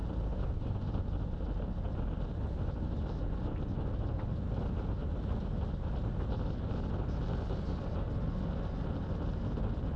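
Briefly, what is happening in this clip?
Steady wind rushing over the microphone of a camera riding along on a bicycle, a low, even rumble with no break.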